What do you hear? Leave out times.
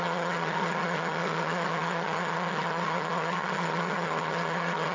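Electric mixer-grinder running steadily with a constant motor hum, blending banana and milk together in its steel jar.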